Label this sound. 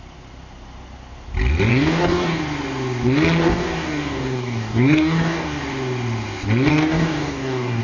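car exhaust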